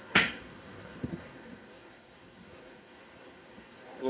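A golf iron striking a ball off a driving-range mat: one sharp, crisp click less than half a second in, over steady wind noise.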